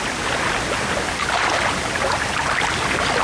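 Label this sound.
water lapping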